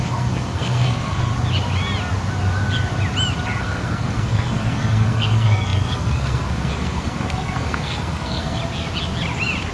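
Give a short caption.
Birds calling: many short, arched chirps scattered throughout, over a low rumble.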